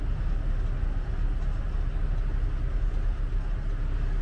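Magirus Deutz truck's air-cooled Deutz diesel engine running steadily: a loud, even, low drone.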